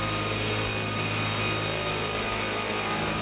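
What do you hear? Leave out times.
Large scale RC model of a Boeing-Vertol CH-47 Chinook flying.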